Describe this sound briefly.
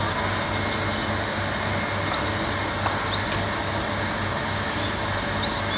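Open-air ambience: scattered short, high, rising bird chirps over a steady low hum.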